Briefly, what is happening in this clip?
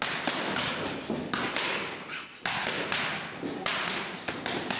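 Boxing gloves striking focus mitts, sharp smacks in quick flurries of punches with short breaks between.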